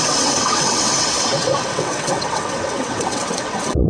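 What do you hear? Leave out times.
Underwater recording of a scuba diver's exhaled bubbles from the regulator, hissing and bubbling.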